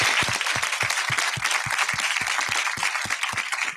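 Audience applauding, a dense patter of many hands clapping that slowly thins out toward the end.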